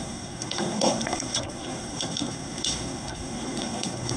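Irregular small sharp clicks and taps of fingers fitting the antenna cable connectors onto a laptop Wi-Fi card, the loudest about a second in and another near three seconds.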